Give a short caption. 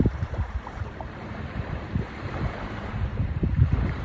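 Small waves washing onto a sandy shore, with wind gusting irregularly on the microphone.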